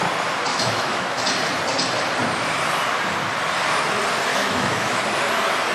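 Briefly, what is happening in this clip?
Several 1/10-scale electric 2WD modified buggies racing on an indoor carpet track: a steady, dense mix of motor whine and tyre noise, with occasional short clicks.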